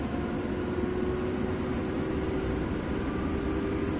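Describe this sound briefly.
Inside the motor car of an EN57 electric multiple unit under way.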